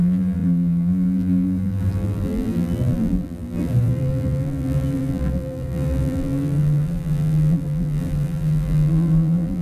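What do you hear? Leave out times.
Ferrari 458 Challenge's V8 engine heard from inside the cockpit, running at low revs with a steady note as the car rolls slowly in first gear.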